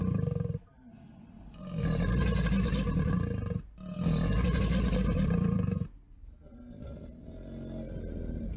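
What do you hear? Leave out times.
Crocodile calling.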